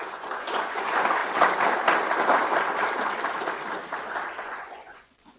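Audience applauding, beginning just after the start and dying away about four and a half seconds in.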